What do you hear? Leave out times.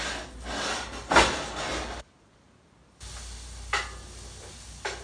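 Vegan black bean burger patties sizzling in a skillet.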